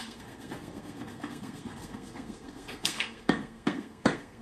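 Crayon scribbling back and forth on paper, a run of scratchy strokes about two or three a second that grows louder around the middle.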